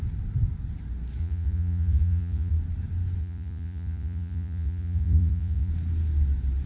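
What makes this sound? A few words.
wind noise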